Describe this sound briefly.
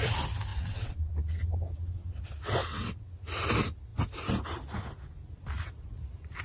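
Soft, irregular scratching and rustling of bookbinding thread and paper being handled, in short strokes.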